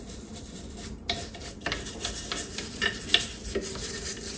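Toothbrush scrubbing the crevices of a Singer 301's cast aluminium body, wet with degreaser, in short, irregular bristle strokes.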